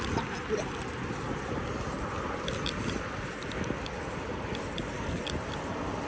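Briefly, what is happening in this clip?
Wind rushing over the microphone of a camera on a moving bicycle, with road traffic passing alongside.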